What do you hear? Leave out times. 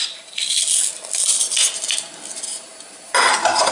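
Wooden toy food pieces clacking and rattling against each other in a plastic bowl.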